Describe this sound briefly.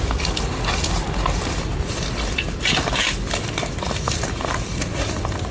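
Water pouring from a plastic watering can onto loose soil: a soft trickle, with a few short knocks before it.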